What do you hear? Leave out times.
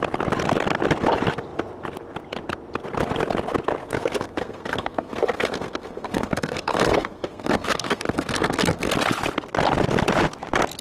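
Hands pulling out a car's trunk trim, carpet and audio wiring: irregular scraping, rustling and crackling with many small clicks and knocks of plastic and cable being handled.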